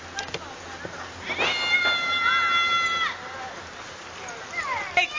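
A single high-pitched, drawn-out cry lasting nearly two seconds, held at one steady pitch, starting about one and a half seconds in; short bits of voice follow near the end.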